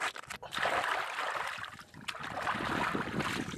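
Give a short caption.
A fish being scraped hard against a rough rock, a fast run of rasping strokes.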